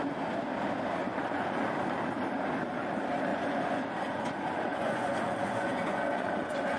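Electric city tram passing close by: the steady rolling of its steel wheels on the street rails, with a faint high steady tone joining in during the second half.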